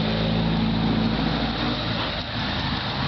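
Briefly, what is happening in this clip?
A car driving past on the street, its engine running steadily, with tyre and traffic noise.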